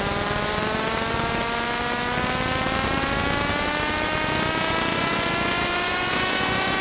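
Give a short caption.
A faint, continuous electrical-sounding hum or whine made of several tones together, its pitch rising slowly and steadily throughout, over a light hiss.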